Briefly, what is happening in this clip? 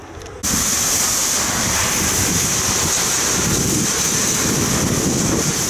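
Steady rushing noise of wind on the microphone.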